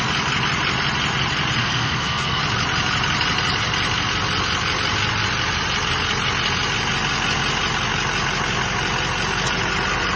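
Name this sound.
truck engine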